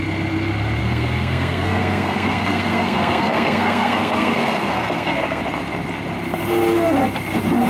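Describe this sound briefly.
Terex 860 backhoe loader's diesel engine running, its revs rising and falling several times as it works.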